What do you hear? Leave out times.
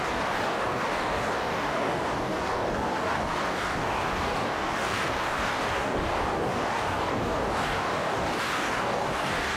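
Loud, steady wind rushing over the microphone of a camera carried on a motorcycle moving at highway speed, with the road and vehicle noise under it.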